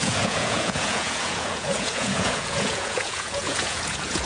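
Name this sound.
water splashing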